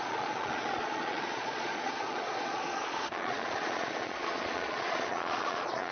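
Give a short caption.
Handheld gas torch burning with a steady hissing rush of flame, played over carved wood to scorch and darken painted letters.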